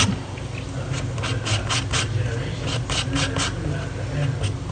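Palette knife scraping and dabbing oil paint on a palette in short, faint strokes, several in quick succession around the middle.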